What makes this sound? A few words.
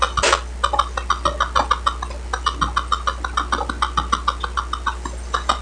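handling objects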